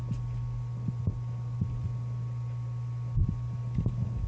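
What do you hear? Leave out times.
Computer keyboard keys and a mouse being clicked, heard as irregular dull knocks as numbers are typed into a field, over a steady low electrical hum.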